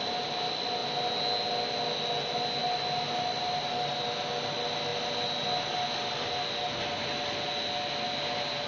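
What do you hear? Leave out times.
Steam fish feed extruder line running: a steady, loud machine noise with a constant high whine and a couple of lower hum tones.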